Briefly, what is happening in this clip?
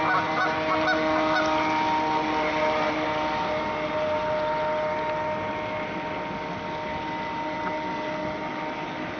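Single electric motor of a radio-controlled model boat whining steadily at speed.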